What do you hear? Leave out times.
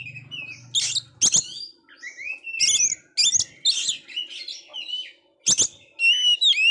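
Male Oriental magpie-robin singing almost without pause: varied whistled phrases and chirps, broken by short sharp notes.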